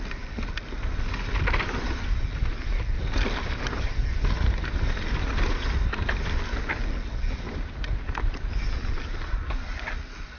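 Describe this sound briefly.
Mountain bike ridden fast downhill on a dirt trail: a steady rumble of tyres and wind on the camera microphone, with frequent clicks and rattles of the chain and frame over bumps.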